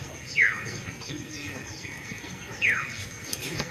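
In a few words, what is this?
engine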